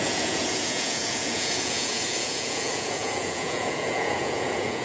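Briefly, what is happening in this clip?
Train of E26-series Cassiopeia sleeper coaches running past on the rails.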